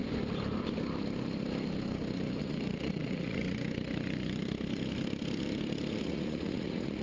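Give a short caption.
Briggs & Stratton LO206 four-stroke single-cylinder kart engine at racing revs, heard onboard over the other karts' engines. Its pitch drops several times as it slows for corners and climbs again as it accelerates out.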